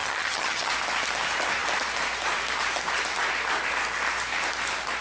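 Theatre audience applauding: many hands clapping at a steady level.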